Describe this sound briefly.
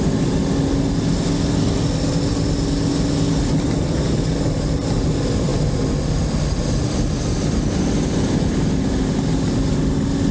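Motorcycle engine running on the move, its pitch climbing and dropping back several times as it accelerates and shifts gear, over a steady rush of noise.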